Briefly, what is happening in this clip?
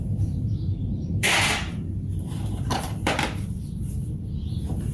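A 22 mm combination wrench clicking and knocking against a windscreen-wiper spindle nut as the nut is worked loose, a few sharp clicks at a time, over a steady low hum.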